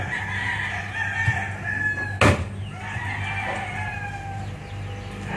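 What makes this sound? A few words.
cleaver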